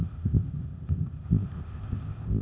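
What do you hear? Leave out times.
Gusty storm wind buffeting the microphone in a continuous, rapidly fluttering low rumble.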